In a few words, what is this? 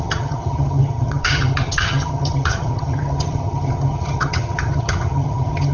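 room hum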